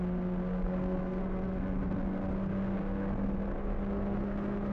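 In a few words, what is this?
car engine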